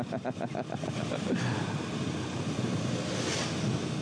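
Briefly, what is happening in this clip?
Steady engine, wind and road noise of a motorcycle riding in traffic.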